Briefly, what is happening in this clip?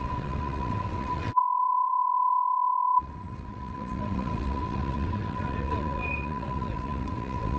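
A censor bleep.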